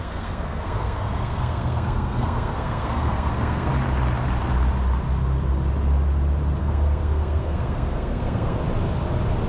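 Road traffic: a motor vehicle's engine rumbling close by, growing louder toward the middle and easing slightly near the end, over a steady street hiss.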